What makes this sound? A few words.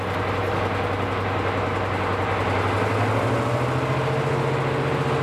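diesel locomotive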